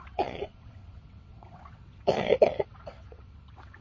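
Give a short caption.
Hands sloshing and splashing in shallow muddy water while feeling through mud and leaves for fish, in irregular short bursts.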